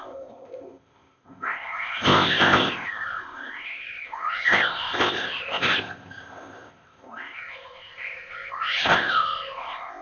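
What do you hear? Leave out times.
Two cats threatening each other: long drawn-out yowls that rise and fall in pitch, broken by several loud hissing spits.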